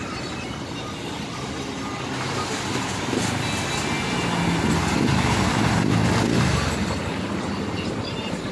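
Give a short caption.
Road traffic passing a roadside spot.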